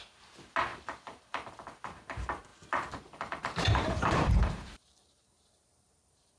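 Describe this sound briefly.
Metal clinks, knocks and scrapes of an open-end spanner working a rusty hex nut clamped in a bench vise.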